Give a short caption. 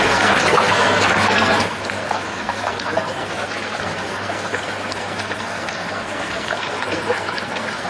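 Forest stream running steadily.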